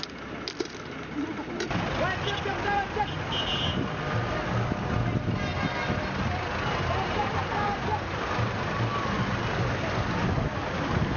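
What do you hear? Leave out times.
Street traffic from a convoy of police pickup trucks and other vehicles driving along a town road.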